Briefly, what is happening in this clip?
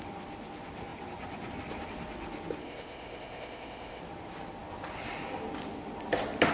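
Coloured pencil shading on paper, a faint scratching rub.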